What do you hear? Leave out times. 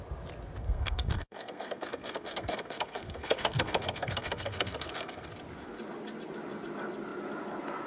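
Metal tools and parts clinking and rattling as they are handled.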